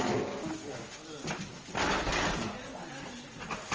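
A single loud impact on the lorry's trailer about halfway through, with a short ringing tail, amid people talking.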